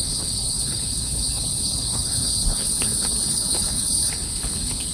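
Steady, high-pitched chorus of insects in summer woodland, with faint irregular footsteps.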